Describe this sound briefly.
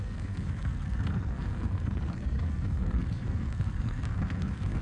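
Bush fire burning through dry grass and reeds: a steady low rumble of flames with dense crackling throughout.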